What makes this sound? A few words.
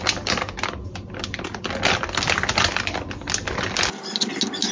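plastic bag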